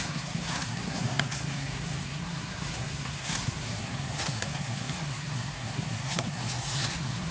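Steady low mechanical rumble, such as a motor running nearby, with a few short scattered clicks and rustles over it. The sound cuts out for an instant just after the start.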